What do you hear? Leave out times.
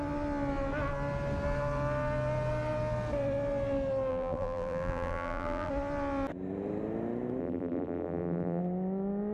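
Motorcycle engine running steadily at cruising speed with a rushing hiss.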